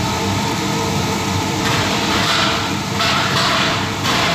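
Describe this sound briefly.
Chicken pieces frying in a stainless steel pan over a gas flame, a steady hiss, with scattered sharp knocks and clatters of kitchen utensils.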